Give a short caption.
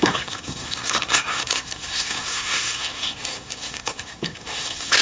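Folded paper signature pages being handled: rustling and crinkling with scattered small taps and clicks.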